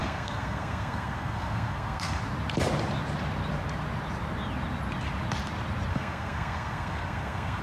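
A single sharp crack about three seconds in, with a few fainter clicks, over steady background noise.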